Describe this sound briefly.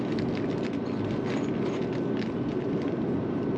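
Airbus A350 airliner cabin noise in flight: a steady, loud rush of engine and airflow noise with a faint constant high tone and scattered light clicks.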